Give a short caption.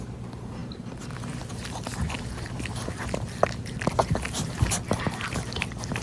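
Mother dog licking and chewing at the emerging amniotic sac while whelping.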